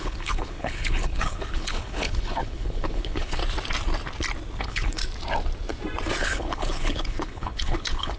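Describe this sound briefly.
Close-miked eating: steady chewing and biting with many wet mouth clicks and small crunches.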